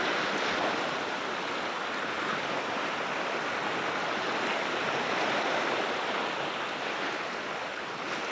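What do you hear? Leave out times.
Small sea waves washing against shore rocks: a steady rushing that swells and eases.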